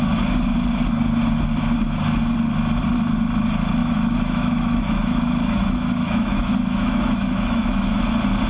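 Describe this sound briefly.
Sandrail engine running steadily at cruising speed along a dirt road, with no big revs or changes.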